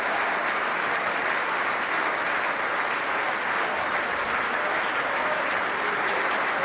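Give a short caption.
Steady applause from a large room full of people clapping, with a few faint voices rising through it.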